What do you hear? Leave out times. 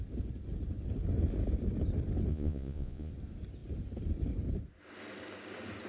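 Wind buffeting the microphone, an uneven low rumble.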